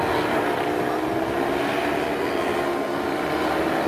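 Engines of several radio-controlled model airplanes flying together in formation overhead: a steady drone of several pitches at once that drift slowly against each other.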